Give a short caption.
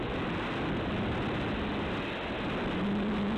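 Airflow rushing over the microphone of a camera mounted on a model glider in flight: a loud, steady rushing noise, with a few brief low hums.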